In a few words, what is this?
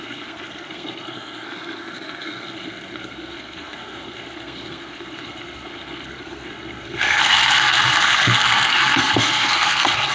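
frying pan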